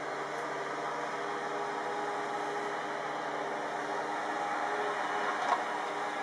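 Snowplow truck's diesel engine running steadily, slowly growing louder as the truck comes closer, with one short sharp knock about five and a half seconds in.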